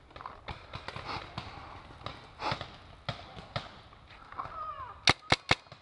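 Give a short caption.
Paintball marker firing in quick strings of sharp pops, two to six shots at a time.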